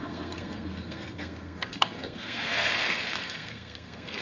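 Two sharp metallic clicks, then water pouring and splashing back into the pot as a basket of boiled crawfish is lifted out of the boil, the rush swelling and then fading as it drains.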